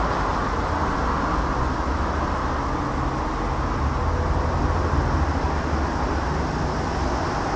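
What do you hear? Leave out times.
Distant roar of a Boeing 777 jet airliner's engines passing at cruise altitude: a steady, even rush that slowly swells and fades.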